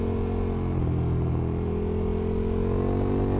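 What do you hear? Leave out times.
KTM 1290 Super Duke R's big V-twin engine under way, its note rising and falling as the rider opens and closes the throttle and shifts through the bends. Wind rushes over the helmet camera underneath.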